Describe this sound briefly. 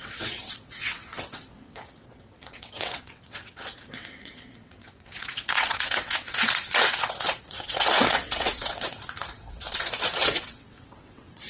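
Packaging of a craft cutting-die set handled and opened by hand.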